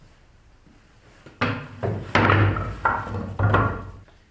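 Armful of scrap pallet-wood boards set down onto a plywood worktable: a clatter of about four heavy wood-on-wood knocks, starting about one and a half seconds in.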